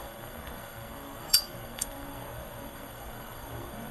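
Metal Zippo lighter: a sharp metallic clink with a short ringing tone, then a second click about half a second later.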